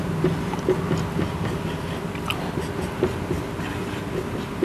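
Marker pen writing on a whiteboard: faint, scattered little taps and scratches as the strokes are made, over a low steady hum.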